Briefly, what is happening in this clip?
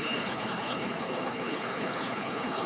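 Bombardier CRJ900's rear-mounted General Electric CF34 turbofan engines running at idle with a steady high whine.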